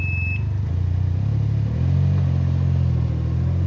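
Can-Am Ryker three-wheeler's engine running low and steady, rising a little in revs about one and a half seconds in as the bike backs up in reverse. A single short high beep sounds at the start as reverse is engaged.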